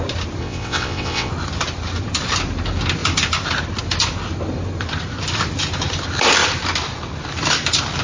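Knife scoring the raw flesh of a butternut squash half on a foil-lined baking sheet: a run of faint irregular clicks and taps as the blade cuts in and the tip strikes the foil-covered pan, with one sharp louder click about six and a half seconds in.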